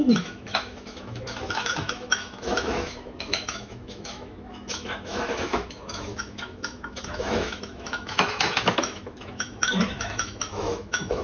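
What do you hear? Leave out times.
Metal spoons clinking and scraping against small glass cups of corn soup, with repeated slurping of soup and noodles.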